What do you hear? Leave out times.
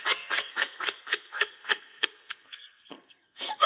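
High-pitched laughter in quick, rapid bursts.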